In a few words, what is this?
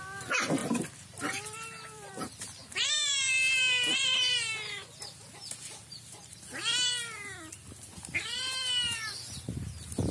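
cat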